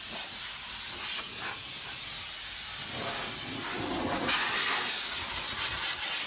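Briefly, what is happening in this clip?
Compressed-air blow gun blasting dust out of a truck's A/C blower housing and dashboard vents.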